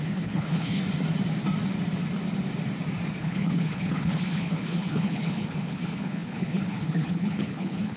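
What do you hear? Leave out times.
Steam-hauled passenger coaches rolling past on the track: a steady low rumble with occasional sharp wheel knocks.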